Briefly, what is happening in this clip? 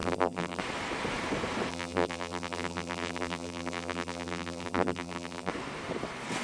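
BMW M3's engine with road and wind noise, heard from inside the cabin.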